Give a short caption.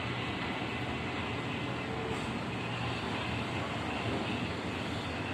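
Steady mechanical din of truck and ferry engines running at a river ferry landing.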